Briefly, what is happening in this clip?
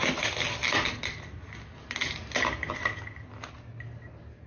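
Plastic toy knife sawing through a plastic toy strawberry on a plastic cutting board: a run of scratchy rasps and clicks.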